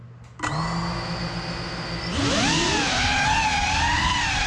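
Small FPV quadcopter's motors starting up with a steady whine, then throttling up a couple of seconds in with a rising whine whose pitch wavers up and down as the throttle changes during takeoff.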